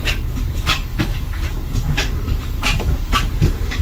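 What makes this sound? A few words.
clicks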